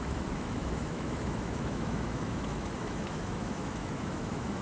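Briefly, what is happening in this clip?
Steady city traffic noise: an even low rumble with no distinct events standing out.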